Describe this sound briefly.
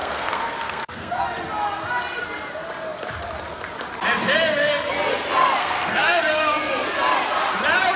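Live basketball game sound: the ball bouncing on the hardwood court, sneakers squeaking and players and spectators calling out. The sound cuts between plays a couple of times.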